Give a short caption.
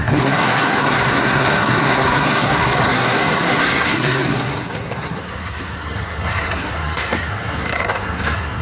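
Cement block-making machinery running with a steady motor hum.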